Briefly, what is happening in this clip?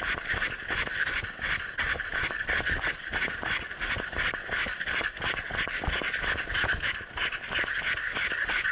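A dog panting fast and hard, heard from an action camera strapped to its own muzzle.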